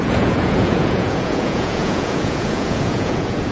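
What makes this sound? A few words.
ocean waves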